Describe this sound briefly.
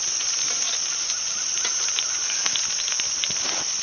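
Cutlets shallow-frying in oil on a flat iron pan (tawa).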